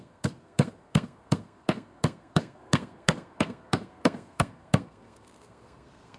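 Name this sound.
knife chopping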